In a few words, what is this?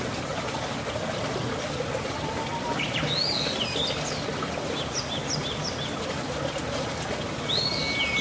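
bird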